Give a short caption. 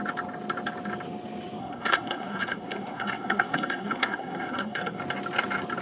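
Small screwdriver working the screw terminals of a metal switching power supply as the power leads are hooked up: faint, scattered clicks and scrapes of metal on metal, a few sharper clicks among them.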